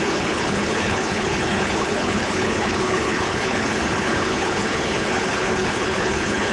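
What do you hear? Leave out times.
Steady cooling-fan noise from a Cisco router chassis and the equipment rack: a constant rush with a faint, steady high whine and a low hum under it.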